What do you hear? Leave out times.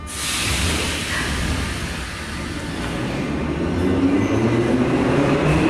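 Metro train on the adjacent track pulling out of the station.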